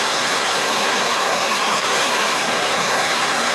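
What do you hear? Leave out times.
Distant tractor engine running steadily while the tractor works a flooded rice paddy, heard as an even mechanical hum with a few faint clicks.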